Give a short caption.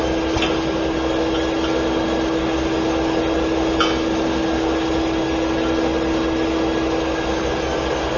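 Automatic nylon zipper reverse slider mounting machine running, its mechanism clicking rapidly and continuously.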